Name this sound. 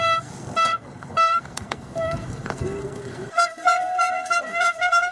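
horn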